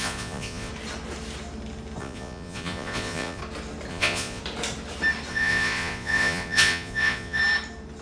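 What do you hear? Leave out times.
Scattered light clicks and knocks of metal cart parts being handled as a curved steel handle is fitted to the cart's frame.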